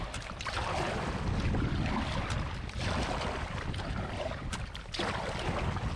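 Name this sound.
kayak paddle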